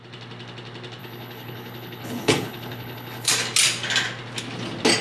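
About four sharp clinks and knocks of things being handled at a kitchen counter and sink, with a few lighter ticks between, over a steady low hum.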